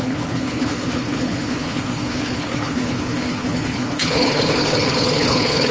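Ford 7.3L Godzilla pushrod V8 crate engine running steadily on an engine dyno. About three and a half seconds in there is a sharp click, and a steady whine joins the engine sound.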